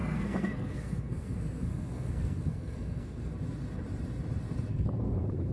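Passenger train passing close by, a steady rumble and rail noise from its wheels and cars, including the power car with its generator.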